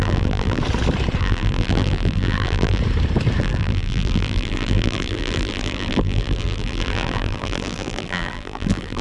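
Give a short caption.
Mountain bike riding down a dirt trail: tyres rumbling over the ground, the bike rattling and knocking over bumps, and wind on the microphone.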